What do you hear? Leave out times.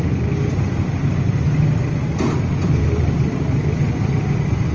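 City street traffic: motor vehicle engines idling and running close by, a steady low hum.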